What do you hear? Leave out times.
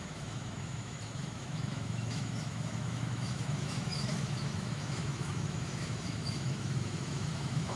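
Road traffic crossing a railway level crossing: car and motorcycle engines running steadily.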